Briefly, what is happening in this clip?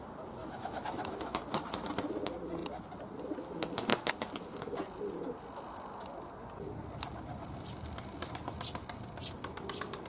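Domestic pigeons cooing.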